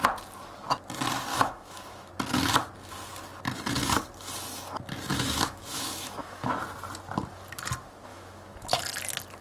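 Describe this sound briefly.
Kitchen knife slicing through a raw onion onto a plastic cutting board.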